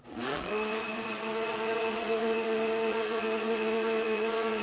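Countertop blender starting about half a second in, running at a steady speed as it blends a thin milky pudding mixture, then switched off and winding down near the end.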